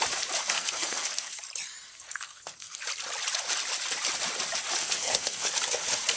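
Water splashing and sloshing in an inflatable paddling pool as children kick their legs in it. The splashing eases off for a moment about one and a half seconds in, then picks up again and keeps going.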